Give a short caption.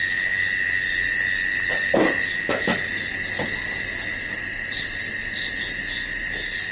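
Night chorus of insects and frogs.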